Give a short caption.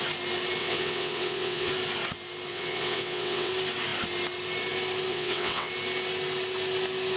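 Vacuum cleaner running steadily as its clear-headed upholstery nozzle is drawn across a fabric bus seat: a constant rushing of air over a steady motor whine.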